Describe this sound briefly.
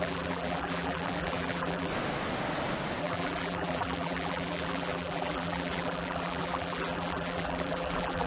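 Ocean surf breaking close to shore.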